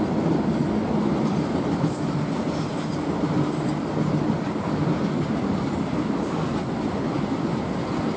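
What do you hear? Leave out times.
Empty open-top freight wagons of a goods train rolling past close by: a steady, loud rumble with wheels clattering over the rail joints.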